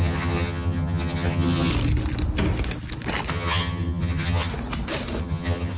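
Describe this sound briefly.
Plastic courier mailer bag crinkling and rustling as it is handled.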